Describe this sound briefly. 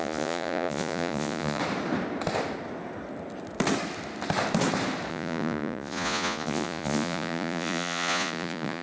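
Large fireworks display: a dense, continuous crackling of many bursting shells.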